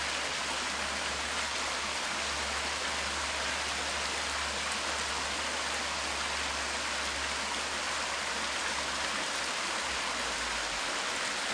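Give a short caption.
Shallow creek flowing over rocks: a steady, unbroken rush of running water.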